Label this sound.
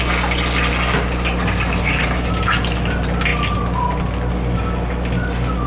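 frying oil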